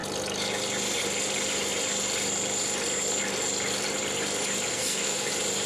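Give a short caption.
Diamond Pacific Genie cabochon machine running wet: a steady motor hum under the hiss of water and the opal grinding on a diamond wheel.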